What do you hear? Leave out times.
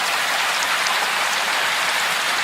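A steady, even hiss like falling rain, with no breaks or changes.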